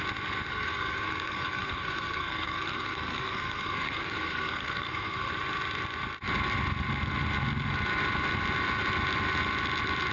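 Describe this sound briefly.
Light helicopter's engine and rotor noise heard from inside the cockpit during takeoff and climb, steady and loud.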